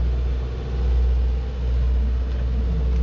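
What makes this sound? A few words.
wind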